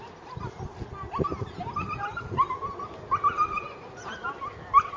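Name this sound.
dog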